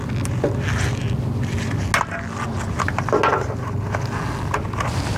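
A few sharp clicks and snaps of zip ties being undone from the wiring harness along a truck's frame rail, the loudest about two seconds in and a cluster about a second later. They sit over a steady low hum of highway traffic.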